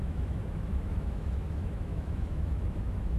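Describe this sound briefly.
A steady, loud rumbling noise, heaviest in the low end with a hiss above it, unchanging throughout.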